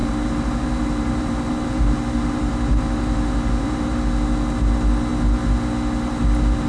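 Steady electrical mains hum on the microphone recording, with a few soft low bumps.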